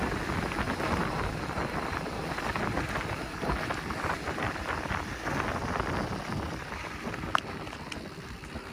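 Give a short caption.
Wind buffeting the microphone and tyre noise from a mountain bike riding a dirt trail.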